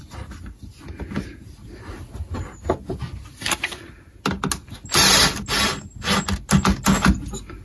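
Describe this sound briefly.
A long-shafted driver turning the carburetor mounting bolts into a Stihl TS410 cut-off saw, amid scattered clicks and knocks of metal on plastic.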